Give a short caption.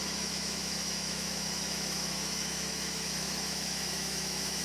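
Small engine pulling a homemade barrel train, running steadily at an even speed with a constant pitch.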